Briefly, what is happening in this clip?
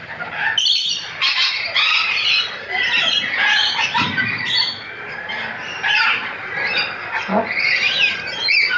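Rainbow lorikeets screeching and chattering, a dense, unbroken stream of short shrill calls.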